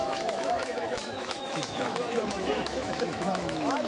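A crowd of players and spectators shouting and talking over one another, with scattered sharp clicks.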